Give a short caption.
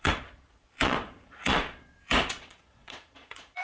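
A hammer smashing an ATV's CV axle and joint held in a metal bench vise: a few light knocks.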